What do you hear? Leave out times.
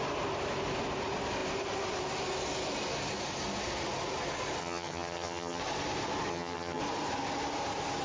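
An E4 series double-decker Shinkansen (MAX Yamabiko) running along a station platform. It gives a steady, loud running noise with a whine that slowly falls in pitch.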